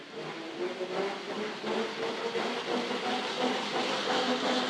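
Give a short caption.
Dog treadmill starting after a sharp click.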